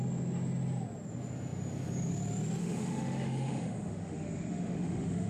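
T-90 tank's V12 diesel engine running hard as the tank drives through deep mud, with a high whine that rises and falls. The engine eases off briefly about a second in and again near four seconds.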